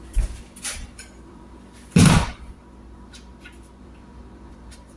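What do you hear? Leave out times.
Scattered light knocks and clicks of kitchen handling.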